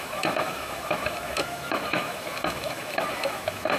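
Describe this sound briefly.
Aerial fireworks bursting in a quick, irregular series of sharp bangs and pops, several at a time in places. Crowd voices run underneath.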